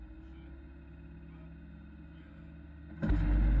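Honda Civic rally car engine running steadily on the stage start line, then about three seconds in the car launches at full throttle: the engine becomes suddenly much louder and climbs in pitch as it accelerates away.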